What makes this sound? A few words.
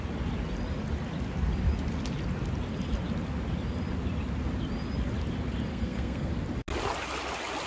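stream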